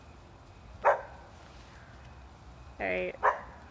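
A dog barking: single short, sharp barks about a second in and again near the end, with a brief voice-like sound just before the second bark.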